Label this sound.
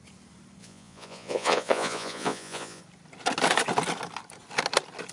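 plastic bottle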